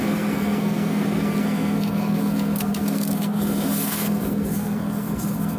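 A steady low hum inside a car cabin, with a few brief rustles about three and four seconds in.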